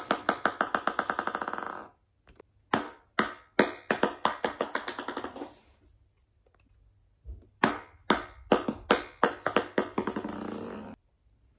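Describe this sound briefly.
Ping pong balls bouncing on a hard wooden floor: about seven separate runs of bounces, each quickening and fading as the ball settles, a few ending in a fast rattle.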